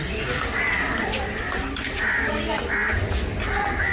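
A bird calling several times, in short separate calls spread through the few seconds.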